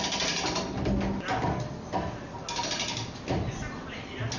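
A chain come-along's ratchet clicking rapidly in three spells, at the start, about three seconds in and near the end, as it is worked with a heavy marine diesel engine hanging from its chain.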